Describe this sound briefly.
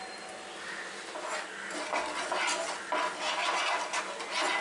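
A wooden spatula stirring and scraping sugar around a non-stick frying pan as the sugar melts to syrup.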